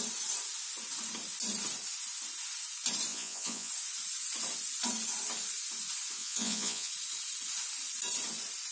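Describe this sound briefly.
Idli pieces being stir-fried in a metal kadhai.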